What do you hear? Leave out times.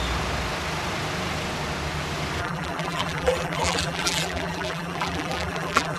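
Steady background hum and hiss, with scattered short scrapes and clicks from hands and tools working on a cement stove body.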